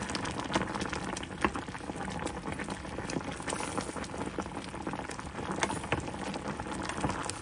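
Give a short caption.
Brown sugar and water syrup boiling hard around plantain slices in a stainless steel pot, a steady dense crackle and bubbling. A wooden spoon stirs through it, with a few sharp knocks.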